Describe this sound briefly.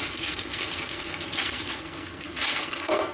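Biscuit packet wrappers crinkling and biscuits clattering into a plastic food processor bowl, with several sharp clicks.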